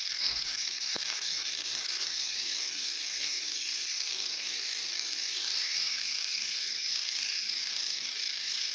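Two battery-powered Thomas & Friends toy engines pushing against each other on plastic track, their small motors and gears running together as one steady, high whirring noise.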